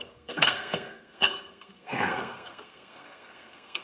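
Edelbrock four-barrel carburetor being set down onto the Edelbrock Performer intake manifold: a few short metal knocks and clinks in the first second and a half.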